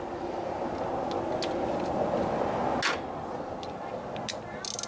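Steady background noise with a few sharp single clicks, then a quick run of ratchet-wrench clicks near the end as a ratchet is worked on a bolt of the AC compressor's mounting bracket.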